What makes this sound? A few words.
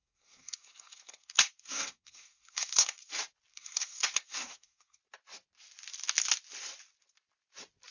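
slime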